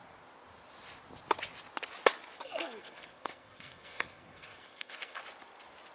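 Footsteps of a tennis player on a clay court, with a series of sharp knocks starting about a second in, the loudest about two seconds in.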